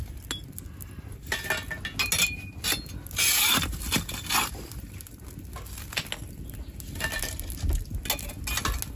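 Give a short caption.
Hot charcoal being shovelled onto the lid of a cast-iron Dutch oven: scattered metallic scrapes and clinks, with a few longer scraping bursts.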